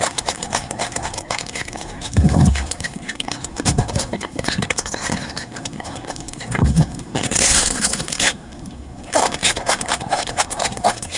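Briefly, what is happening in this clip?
Close-up eating sounds of someone biting and chewing crispy fried chicken skin, a dense run of irregular crackly crunches.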